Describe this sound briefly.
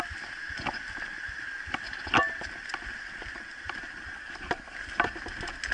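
Mountain bike rolling downhill over a leaf-covered dirt trail: steady tyre and rolling noise broken by irregular rattles and knocks from the bike as it hits roots and rocks.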